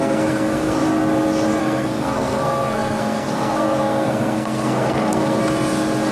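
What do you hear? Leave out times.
Church choir singing long, held chords in a resonant church.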